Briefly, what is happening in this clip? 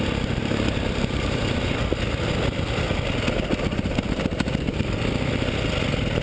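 Dirt bike engine running under load on a rough trail, its pitch rising and falling as the throttle opens and closes, with rattling from the bike over the rough ground.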